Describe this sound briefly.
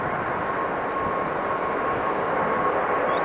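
Airbus A380's four jet engines at takeoff thrust during the takeoff roll, heading toward the listener: a steady jet rush with a high whine, slowly growing louder.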